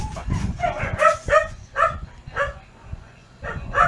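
A dog barking over and over, about two or three short barks a second, with a brief pause shortly before the end.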